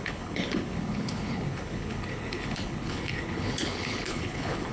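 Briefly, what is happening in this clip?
Light, irregular clicks and taps of a screwdriver and small metal and plastic parts against the opened plastic housing of a corded drill being taken apart by hand.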